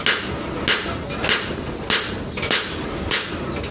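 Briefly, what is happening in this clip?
Hand hammer striking red-hot leaf-spring steel on a steel post anvil.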